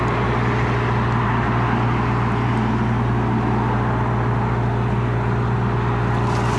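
Semi truck's diesel engine idling, a steady low drone with an even hum.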